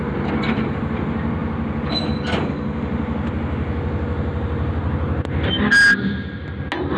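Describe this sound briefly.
An engine running steadily, with scattered metallic knocks and clinks over it.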